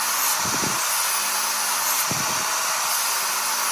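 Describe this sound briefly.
Miter saw running and cutting wood.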